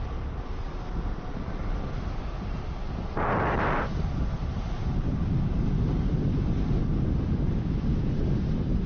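Wind buffeting the microphone: a loud, steady low rumble with a brief burst of hiss about three seconds in.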